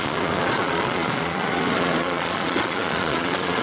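Argo amphibious ATV on Escargo tracks with angled paddles, driving through deep snow: its small engine running steadily while the tracks churn the snow. It gets a little louder about halfway through.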